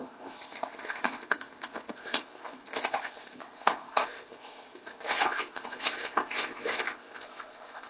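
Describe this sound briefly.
Light handling of a phone's cardboard box and plastic packaging tray.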